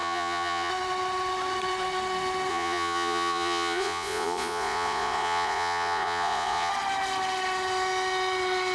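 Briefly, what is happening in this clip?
Battery-powered radio-controlled racing boat's electric motor whining steadily at high speed.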